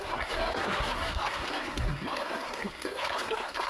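Water splashing and sloshing in irregular bursts with a few dull knocks: a hooked fish thrashing at the surface as it is pulled in.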